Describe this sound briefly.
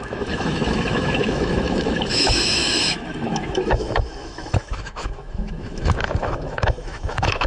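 Scuba diver breathing through a regulator underwater.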